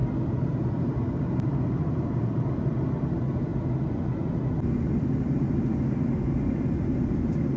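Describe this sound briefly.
Steady cabin noise of a jet airliner in flight: engine and airflow noise, heaviest in the low end.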